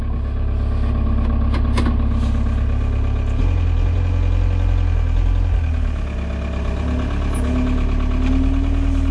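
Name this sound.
forklift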